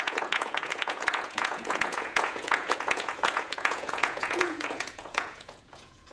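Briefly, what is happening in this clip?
Audience applauding: a short quiet pause.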